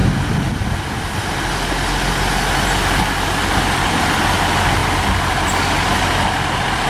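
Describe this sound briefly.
Northern Class 150 Sprinter diesel multiple unit drawing slowly into the station: a steady low diesel engine hum under a rumble of wheels on rail that builds as it nears.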